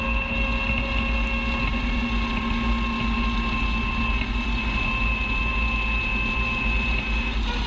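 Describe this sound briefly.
Side-by-side UTV driving along a trail: the engine runs at a steady pace with a high whine in several pitches, over a heavy low rumble.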